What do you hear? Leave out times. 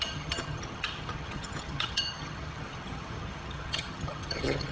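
Metal spoons and forks clinking against ceramic soup bowls at irregular intervals, with slurping and chewing of soup.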